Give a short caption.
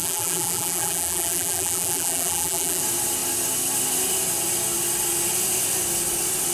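Homemade wide-cut bandsaw mill sawing through a silver maple log: a steady engine drone under a high hiss from the blade in the wood.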